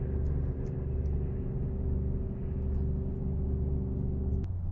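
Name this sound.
engine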